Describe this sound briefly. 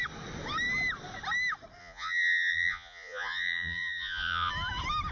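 Two women screaming on a slingshot reverse-bungee ride.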